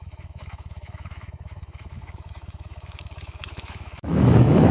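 Motorcycle engine running at low revs, a fast, even low pulsing. About four seconds in it cuts abruptly to a much louder rush of wind on the microphone with the engine underneath.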